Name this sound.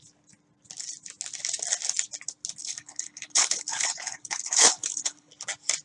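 card pack wrapper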